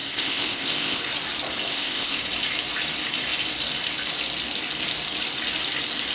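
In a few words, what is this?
water tap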